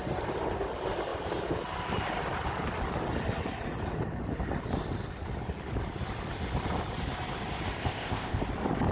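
Nissan Pathfinder R50 SUV drifting in tight circles on loose desert sand: engine running hard and wheels spinning through the sand, with wind on the microphone. Louder near the end as the vehicle comes round toward the camera.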